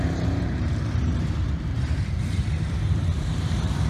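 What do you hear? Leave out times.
Dirt-track bomber-class stock cars racing laps, their engines revving up and down as they go through the turns and down the straights.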